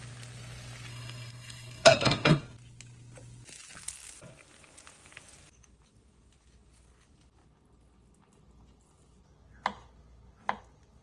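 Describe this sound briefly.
Butter and eggs sizzling in a frying pan over a steady low hum.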